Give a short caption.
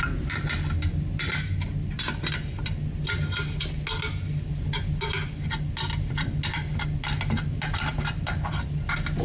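Small metal parts clicking and clinking, irregular and near-constant, as clamps on an RB26 intake manifold's pipe are worked with a hand tool. A steady low hum runs underneath.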